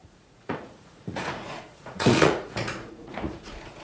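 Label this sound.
household clatter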